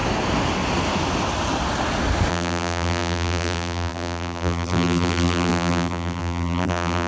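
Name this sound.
surf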